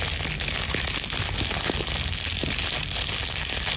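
Clear plastic shrink wrap crinkling as it is peeled off a product box and crumpled in the hand: a continuous dense crackle of small sharp clicks.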